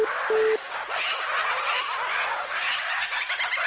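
Telephone busy tone, a steady beep about a quarter second on and a quarter second off, sounding twice as the call cuts off. From about a second in, a loud, dense chatter of many short, overlapping high calls follows.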